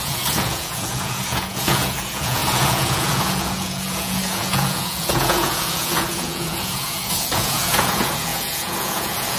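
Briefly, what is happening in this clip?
Small battery-powered toy battle robots (Hexbug BattleBots) running: their geared motors whir steadily as they drive over the plastic arena floor. Plastic chassis knock and clack several times as the robots collide.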